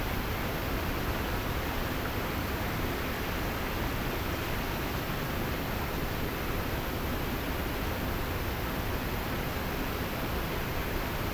Soundscapes > Urban
250811 05h04 Albi Passerelle du pont (behind an arch) - NT5-o
Subject : Date YMD : 2025 August 11 Early morning : Location : Albi 81000 Tarn Occitanie France. NT5 with a omni capsule (NT5-o). Weather : 24°c ish 60% humidity clear sky, little to no wind (said 10km/h, most locations I was was shielded) Processing : Trimmed and normalised in Audacity.
2025, 81000, Albi, August, bridge, City, Early-morning, France, FR-AV2, Mono, Night, NT5-o, NT5o, Occitanie, Omni, Rode, Single-mic-mono, Tarn, Tascam, water